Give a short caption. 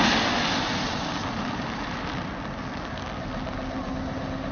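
Road traffic passing one vehicle after another on a wet road, each swelling and fading as it goes by, with the hiss of tyres on wet tarmac.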